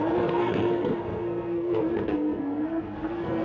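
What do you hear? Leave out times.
Cars drifting.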